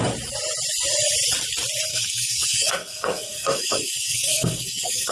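Chopped banana-stem pieces sautéing in hot oil and seasonings in a steel pot, a steady sizzle, with several sharp knocks of a wooden spoon against the pot as they are stirred in.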